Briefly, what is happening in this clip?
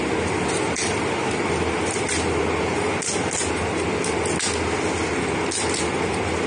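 Fresh Calcutta betel leaves being torn by hand into small pieces.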